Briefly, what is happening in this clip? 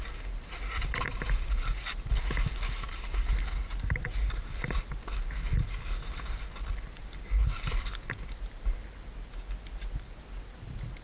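Skis swishing and ploughing through deep powder snow in repeated turns, the hiss swelling and fading.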